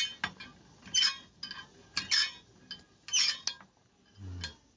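Hand-cranked rubber sheeting rollers pressing a wet sheet of coagulated natural rubber. There are four short, sharp bursts of clatter, about a second apart, as the rollers turn.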